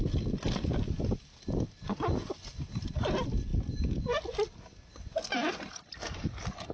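Plastic fish-transport bags crinkling and rustling as they are gripped and worked in the tank water, with water sloshing and rough handling noise on the microphone. A few short pitched calls come through in the middle.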